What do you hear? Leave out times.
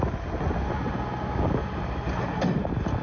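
Bobcat T300 compact track loader's diesel engine running, with the engine speed rising and falling as the loader arms and bucket are worked, and a few sharp metallic clanks.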